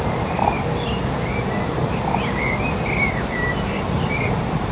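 Small songbirds chirping in short, high, bending calls, scattered throughout, over a steady low rumble.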